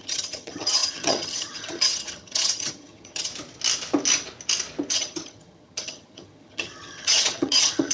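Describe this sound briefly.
Hand socket ratchet clicking in quick bursts with short pauses as a 12 mm fork clamp bolt on the motorcycle's lower triple tree is loosened.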